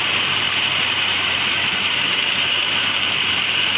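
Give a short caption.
Steady drone of running machinery, with a high whine over a low hum and no breaks.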